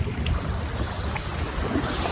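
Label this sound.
lake waves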